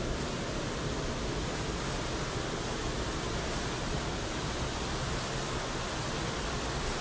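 Mountain stream water rushing and falling through a gorge, a steady even noise.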